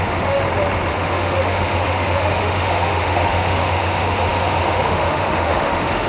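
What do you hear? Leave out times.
Diesel engine of a coach bus idling steadily close by.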